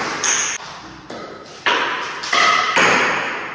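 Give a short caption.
Table-tennis ball clicking off the bats and bouncing on the table in a rally, about seven hits at uneven spacing, each echoing briefly in the room.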